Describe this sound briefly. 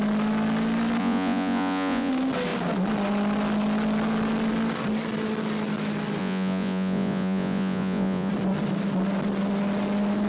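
Mazda MX-5's four-cylinder engine running hard under racing load, heard from inside the cabin.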